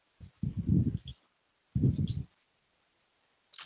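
Muffled clicks and thumps of someone working a computer at a desk, in two short clusters about a second apart, with one sharper click near the end.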